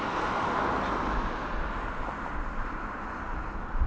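Boeing 787-9 jet engines on the takeoff roll, a steady rushing noise. About three and a half seconds in, a louder low rumble comes in suddenly.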